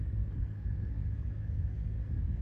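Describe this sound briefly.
Machinery running steadily.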